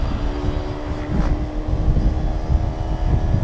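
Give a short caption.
Vespa scooter engine running steadily at cruising speed, a constant drone with little change in pitch, under heavy low wind rumble on the microphone.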